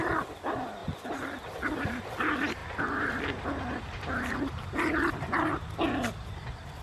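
Two puppies play-fighting, giving a rapid string of short growls and yips, about a dozen in all, that stop about six seconds in.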